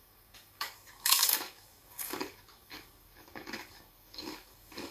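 Doritos tortilla chip bitten and chewed. There is a loud crunch about a second in, followed by softer chewing crunches every half second to a second.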